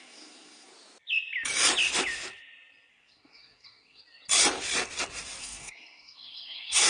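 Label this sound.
trowel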